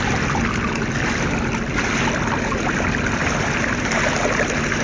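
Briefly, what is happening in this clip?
Sea water trickling and splashing around a bare foot trailed over the side of a moving boat, with a steady low hum underneath.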